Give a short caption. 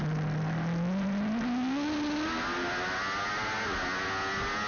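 BMW M1000RR's inline-four engine heard from onboard the bike.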